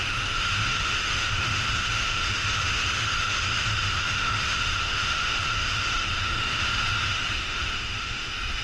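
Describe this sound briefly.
Skis running down a groomed piste, with a steady hiss and scrape of the ski edges on hard-packed snow and wind rumbling on the microphone.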